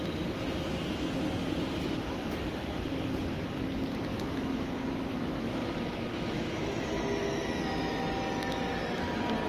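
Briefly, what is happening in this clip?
Steady rumble and hum of a high-speed electric train standing at an underground station platform.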